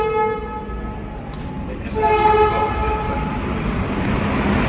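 Train horn sounding two long, steady blasts, the first ending about half a second in and the second starting about halfway through. A rushing noise builds near the end.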